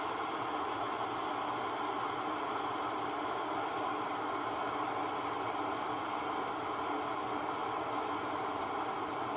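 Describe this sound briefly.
Kettle heating water toward the boil.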